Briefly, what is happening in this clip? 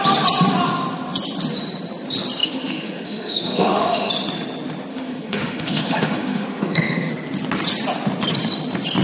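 Basketball game in play: a ball bouncing on a hardwood court amid scattered short knocks, with players' voices calling out now and then.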